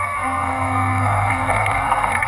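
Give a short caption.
Radio-controlled model boat's propeller drive motors running with a steady whine and low hum, picked up by the camera on board.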